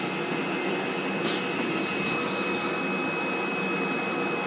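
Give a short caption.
Flatbed screen printing machine switched on.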